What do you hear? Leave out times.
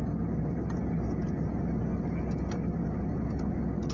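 Jet airliner cabin noise at cruise: a steady, even low rumble of engines and rushing air, heard from a window seat inside the cabin.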